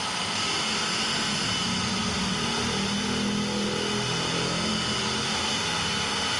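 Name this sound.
car polisher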